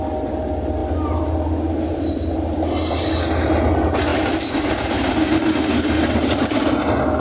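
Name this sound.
diesel locomotive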